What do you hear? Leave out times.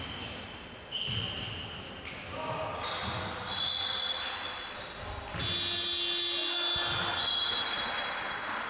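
Basketball game sounds in a large, echoing sports hall: a ball bouncing, sneakers squeaking on the hardwood court and players calling out.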